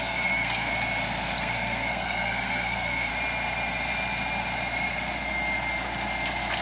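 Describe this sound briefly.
Diesel engine of a wheeled Sennebogen excavator running steadily, rising and falling as the hydraulics take load.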